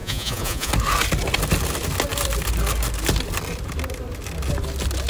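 Rustling and handling noises of a window curtain or shade being moved in a small car's cabin, with about three sharp clicks spread through.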